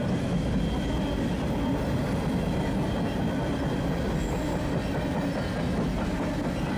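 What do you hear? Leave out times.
Refrigerated boxcars of a CSX freight train rolling past on the rails: a steady, loud rumble and rattle of steel wheels and cars.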